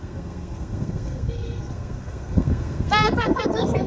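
Low, steady rumble of wind on the microphone and a scooter engine while riding. About three seconds in, a person's voice calls out loudly over it.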